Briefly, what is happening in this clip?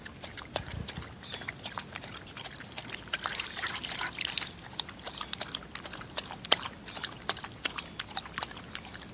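Siberian husky puppy lapping water nonstop from a bowl, a rapid run of wet tongue laps and clicks, with a garden hose trickling into the bowl.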